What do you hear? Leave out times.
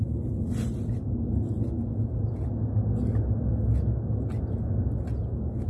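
A kitchen knife digging and scraping through loose garden soil, faint scrapes over a steady low background rumble.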